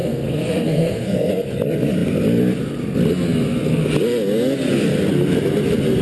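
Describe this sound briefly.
Several enduro dirt-bike engines revving hard at once, their pitches rising and falling as the riders work up a muddy hill climb.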